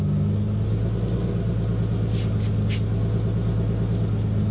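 Nissan 350Z's 3.5-litre V6 running at a steady idle through a freshly made straight-pipe exhaust with no mufflers, a loud, even rumble.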